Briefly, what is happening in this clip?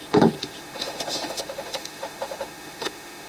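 Molded paper egg-carton scraps handled and pressed down onto a cardboard base: a few soft knocks.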